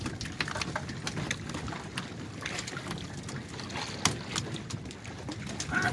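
Water slapping and splashing against the hull of a small fishing boat, with many short, sharp knocks and splashes as fishermen work hand lines and land fish.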